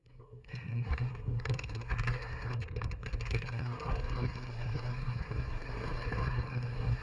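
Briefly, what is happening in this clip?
Mountain bike riding down a dirt forest trail: a steady low rumble of wind on the microphone and tyres on the ground, with the rattle and clatter of the bike over the bumps.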